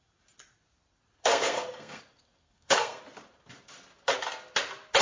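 Steel hand tools, locking pliers and hammers, dropped one after another into a sheet-metal tool tray, each landing with a loud metallic clatter that rings briefly. Five drops, starting about one and a half seconds in, the last three close together.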